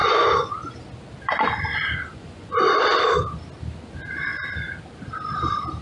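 A man's heavy breathing, long breaths every few seconds, as he catches his breath after working the friction-fire roll. A couple of sharp clicks come about one and a half seconds in.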